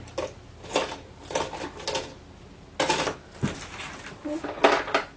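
Scattered light clicks and taps, about eight in all at uneven intervals, from small plastic paint pots being handled on the desk.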